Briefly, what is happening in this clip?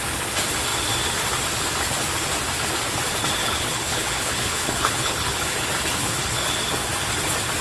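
Steady rush of running water.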